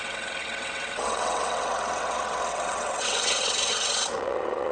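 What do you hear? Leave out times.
A 21-inch variable-speed scroll saw with a 120 W motor cutting a thin wooden board along a curved line, its blade stroking up and down steadily through the wood.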